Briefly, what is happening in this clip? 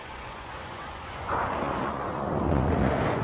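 Steady wind and road noise on a camera microphone during a bicycle ride.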